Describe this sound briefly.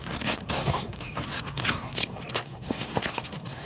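A Finnish lapphund rubbing and pawing on a frozen puddle: irregular scraping and crackling of fur and claws on ice, with scattered sharp clicks.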